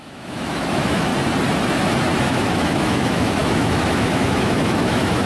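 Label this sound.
floodwater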